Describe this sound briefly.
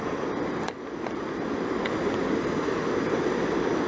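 Water pouring over a small dam spillway into an iced-over creek: a steady rush that grows louder throughout.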